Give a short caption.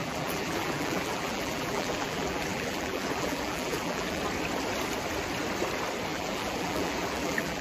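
A stream running steadily, with an even rush of flowing water.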